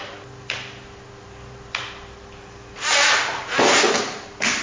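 A Panasonic Toughbook laptop knocked and tapped against a tiled floor: a few sharp, separate knocks over a steady low hum. About three seconds in, louder rough noise with several hard hits takes over, the hardest near the end.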